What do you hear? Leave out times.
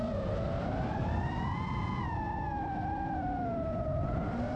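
5-inch FPV quadcopter's brushless motors and propellers whining.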